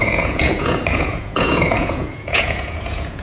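Kitchen clatter of metal utensils and a mixing bowl clinking and knocking irregularly, with a couple of sharper knocks midway, as shredded chicken is worked in the bowl.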